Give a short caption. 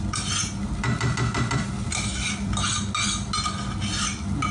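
Raw rice grains being stirred and scraped around a pan as they toast in hot oil with ginger, with a light sizzle.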